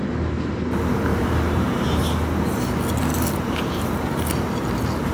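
Crisp fried fuchka (puchka) shell crunching as it is bitten into and chewed, with sharp crackles starting about one and a half seconds in, over a steady low hum.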